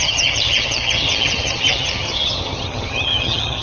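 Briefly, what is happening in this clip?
Songbirds singing in woodland: a run of high phrases one after another, rapid trills and repeated chirps, over a low steady rumble.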